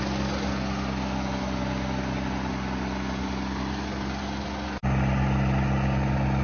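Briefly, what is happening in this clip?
Diesel tractor engines running hard under heavy load in a tractor tug-of-war, a steady loud drone.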